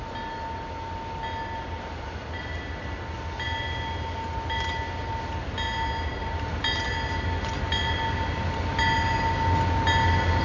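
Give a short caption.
A bell dings in a steady repeating rhythm, typical of a road-crossing bell, while a Canadian Pacific freight train's diesel locomotives approach with a growing rumble.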